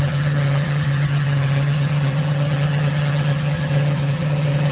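A straight-piped 2009 Ford Crown Victoria's 4.6-litre V8 idling steadily: an even low hum with a thin, steady whine above it.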